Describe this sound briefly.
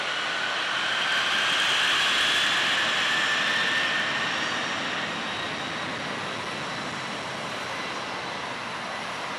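Airbus A310 jet engines running, first at a taxiing whine. After a sudden cut they spool up to take-off thrust with a rising whine.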